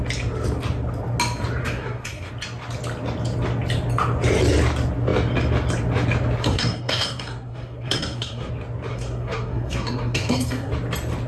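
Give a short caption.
Metal spoons and chopsticks clinking and scraping against bowls and a metal tray during a meal, in many irregular light taps.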